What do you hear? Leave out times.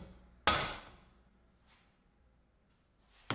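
Hammer blows on a tack-welded bicycle frame, knocking a crooked joint straight: a quick run of about seven sharp metallic strikes, each ringing briefly.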